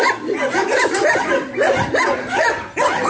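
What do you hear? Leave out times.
Dogs whining and yipping in a rapid, unbroken string of short high-pitched rising-and-falling cries.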